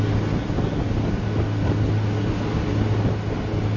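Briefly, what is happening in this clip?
Research vessel Agassiz's engine running steadily underway, a low even hum, over the rush of the churning wake and wind on the microphone.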